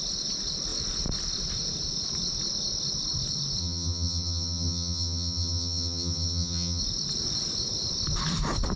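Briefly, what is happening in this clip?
A steady, high-pitched chorus of insects trilling without a break.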